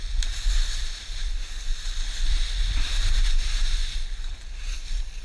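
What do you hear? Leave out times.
Footsteps crunching and swishing through a thick layer of dry fallen leaves, rising and falling in waves as the walker moves, over a steady low rumble.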